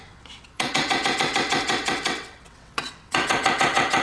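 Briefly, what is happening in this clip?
Kasumi titanium chef's knife dicing an onion on a maple butcher-block board: several bursts of fast chopping strokes, the blade knocking on the wood.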